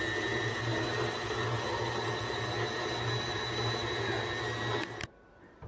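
KitchenAid Artisan stand mixer running steadily, its flat beater churning thick cookie dough in a ceramic bowl: a steady motor hum with a high whine. It cuts off abruptly with a click about five seconds in.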